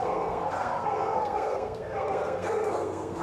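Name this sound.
dog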